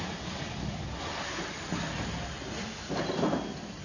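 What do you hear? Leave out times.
Steady hissing of a fire hose spraying water onto a burning car, the water flashing to steam.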